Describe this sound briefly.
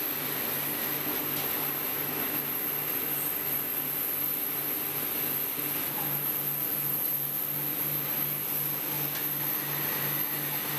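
Industrial machinery running with a steady low hum, a broad mechanical noise and a thin high whine, like electric pumps and motors on a washing line.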